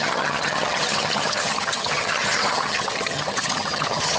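Thick goat-meat masala gravy bubbling and spitting in a large iron kadai over a wood fire, a steady crackly simmer that drops away near the end.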